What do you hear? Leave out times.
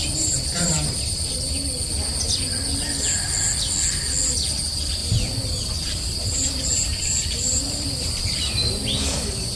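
Insects trilling steadily, with a high chirp that repeats in short runs of quick pulses, over a low steady rumble.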